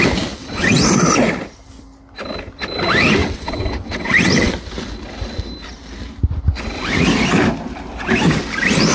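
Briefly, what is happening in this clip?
An electric RC monster truck's motor and gears whining in repeated bursts of throttle, the pitch rising and falling with each burst as it drives over dirt and through brush.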